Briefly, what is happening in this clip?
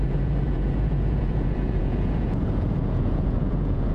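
Steady road and engine noise heard inside a moving vehicle's cabin at highway speed.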